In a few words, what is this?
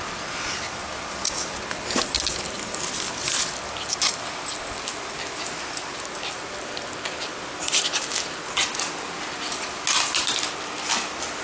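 puppy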